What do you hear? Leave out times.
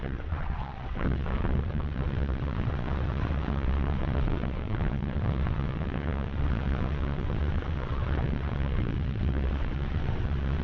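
Steady, loud wind buffeting the microphone of a camera moving along a road, a low rumbling noise that flutters briefly a couple of times.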